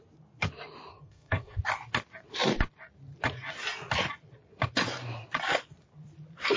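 Backfill soil being compacted by hand: irregular sharp knocks from a wooden hand rammer and a shovel striking the ground, with short scrapes of the shovel through loose soil.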